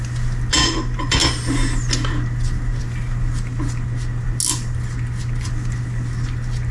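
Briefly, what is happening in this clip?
Depth micrometer being turned down on a steel straight edge: a steady run of small, closely spaced clicks as the thimble turns.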